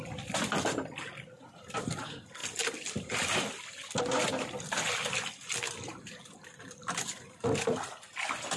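Water sloshing and lapping around a small wooden fishing boat at sea, coming in irregular surges.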